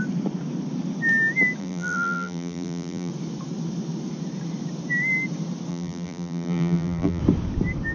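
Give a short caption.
A person whistling a tune in short choppy phrases of quick notes, with pauses between phrases, over a steady low rush of water and wind.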